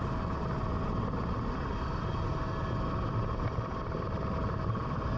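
Helicopter hovering, heard from its open doorway: steady engine and rotor noise with a thin turbine whine, and rotor wash buffeting the microphone.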